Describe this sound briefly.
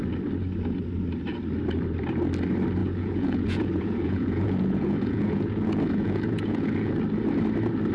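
Steady low rumble of wind buffeting the microphone of a bike-mounted action camera, mixed with tyre noise from a bicycle riding on a snow-covered road.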